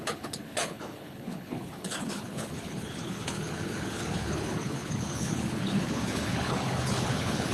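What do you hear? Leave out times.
Automatic sugarcane juice machine running as cane is crushed.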